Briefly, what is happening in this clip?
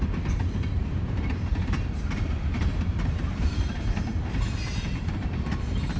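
Freight cars of a passing train rolling by: a steady low rumble with wheels clicking over the rail joints.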